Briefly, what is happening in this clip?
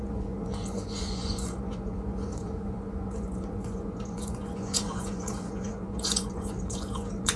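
A person chewing a mouthful of burger on a hard roll, with scattered small wet mouth clicks and smacks. A steady low hum runs underneath.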